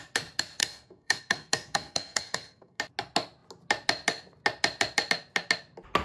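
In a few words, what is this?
chisel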